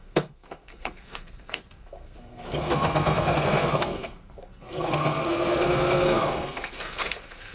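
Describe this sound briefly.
Electric sewing machine stitching a folded tarp strap.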